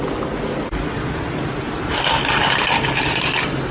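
Hard crab pieces clicking and clattering against a plate as they are tipped into a pot of soup: one click just after the start, then a quick run of small clatters for about a second and a half in the middle.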